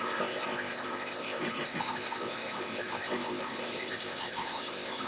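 Wood lathe running steadily: a constant motor hum and whine with a light rattle.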